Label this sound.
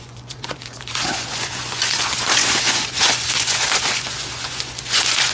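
bubble wrap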